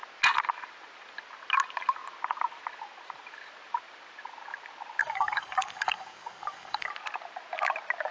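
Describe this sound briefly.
Underwater sound picked up through a diving camera's housing: scattered sharp clicks and crackles.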